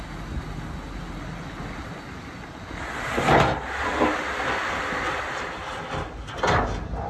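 Dongfeng dump truck's engine running under a raised bed as its load of dirt and rocks slides out over the tailgate, with two louder rushes of tumbling rock, about three and a half seconds in and again near the end.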